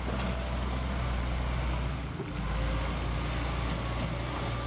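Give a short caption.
Heavy diesel engine of earthmoving machinery running steadily, its low hum shifting pitch a few times.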